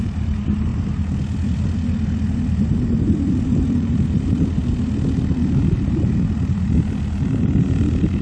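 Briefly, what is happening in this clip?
Light STOL bush plane's propeller engine running at low power with a steady hum.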